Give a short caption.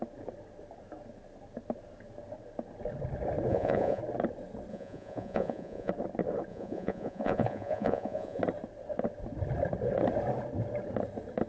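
Underwater sound of a diver breathing on an IDA-59M closed-circuit rebreather.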